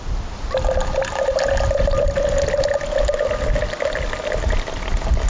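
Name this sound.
pouring liquid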